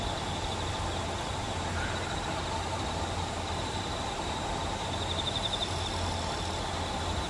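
Steady outdoor ambience with a continuous high-pitched insect trill over a low steady hum.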